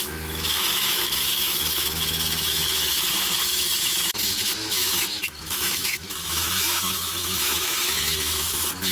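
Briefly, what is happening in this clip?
Small DC printer motor driving a homemade mini lathe, running with a steady whine whose pitch wavers a little, while a hand-held blade scrapes and shaves a spinning styrofoam float blank.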